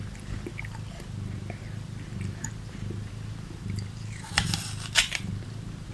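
Mother cat purring quietly and steadily while her newborn kittens nurse, with faint suckling ticks and two short clicks about four and a half and five seconds in.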